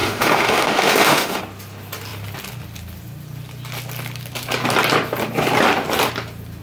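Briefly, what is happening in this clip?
Brown paper grocery bags rustling and crinkling in several bursts as items are lifted out of them, with a few light knocks of objects being handled and set down.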